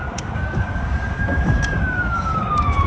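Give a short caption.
A siren wailing.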